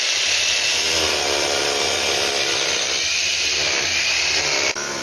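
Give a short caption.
A motor running steadily and loudly, its pitch wavering slightly.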